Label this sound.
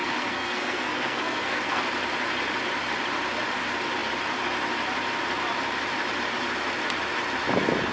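vehicle engine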